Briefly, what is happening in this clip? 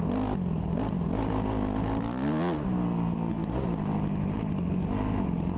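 Off-road dirt bike engine, heard close up from on board, running hard and rising and falling in pitch as the throttle is worked. Scattered knocks and rattles from the bike over the rough trail.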